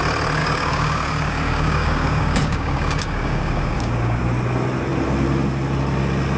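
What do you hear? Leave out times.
Diesel engine of a John Deere 844 wheel loader running steadily.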